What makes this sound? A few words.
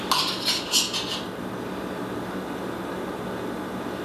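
marinade injector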